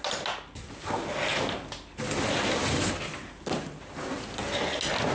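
Nylon fabric rustling and scraping, with a few sharp clicks and knocks, as a rolled bivy bag with a sleeping bag inside is pulled out of a rucksack's bottom compartment.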